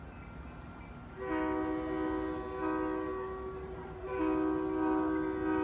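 Approaching commuter train's locomotive air horn sounding a chord of several notes together. It starts about one and a half seconds in, then a second long blast begins a little after four seconds.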